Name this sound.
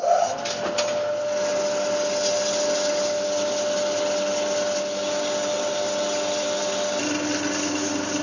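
wood lathe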